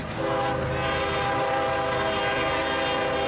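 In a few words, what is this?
train horn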